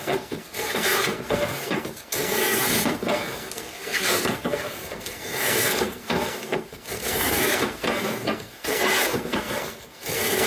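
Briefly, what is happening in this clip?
Antique wooden plough plane cutting a groove along the edge of a board.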